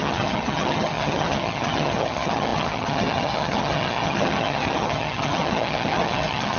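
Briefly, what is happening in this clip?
LHB passenger coaches passing close at speed.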